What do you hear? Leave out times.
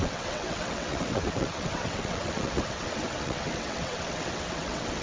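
Pumped sheet of water on a FlowRider surf simulator, rushing steadily and loudly.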